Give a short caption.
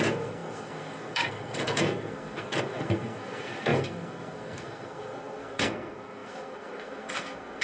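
Beverage cans being set into a wine refrigerator's wire bottle racks: irregular clinks, knocks and rattles of metal cans against the wire shelves, over a faint steady hum.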